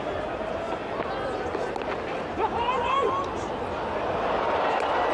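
Cricket-ground crowd murmur with a few sharp knocks, the clearest about two seconds in and near the end, and faint distant calls. The crowd noise rises over the last couple of seconds as a run-out unfolds.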